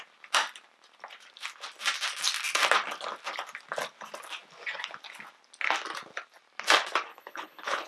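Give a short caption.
A mailed package being torn open and its wrapping crinkled and rustled by hand.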